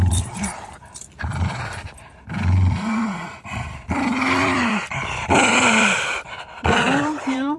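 Small dog growling and grumbling while being rubbed down with a cloth, over the rustle of fabric on its snowy fur. Several drawn-out growls, rising and falling, come in the second half.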